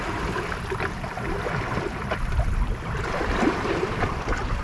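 Outdoor ambience of wind rumbling on the microphone and water lapping, with a few faint light ticks and rustles.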